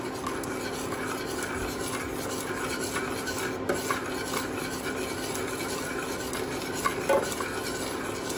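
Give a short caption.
Metal spoon stirring and scraping sauce in a stainless steel saucepan.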